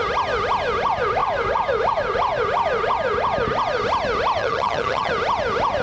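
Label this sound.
siren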